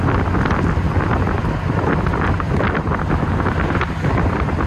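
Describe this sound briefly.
Wind buffeting the microphone in an open-topped TVR on the move, over the low, steady burble of its V8 engine at cruising speed.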